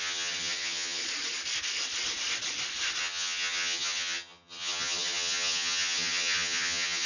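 A painted interior wall being hand-sanded: a steady, scratchy hiss of abrasive rubbing across the surface, with a short pause a little after four seconds in as the stroke changes, in preparation for repainting.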